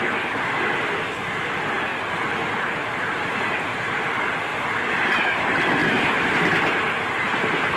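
Indian Railways passenger coaches passing close by at speed on the next track: a loud, steady rush of wheel-on-rail noise that falls away at the very end as the last coach clears.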